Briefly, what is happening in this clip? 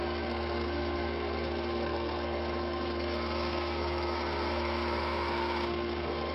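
Milltronics VM-15 four-axis CNC mill machining the side of a flashlight body under flood coolant: a loud, steady machine noise with a constant hum.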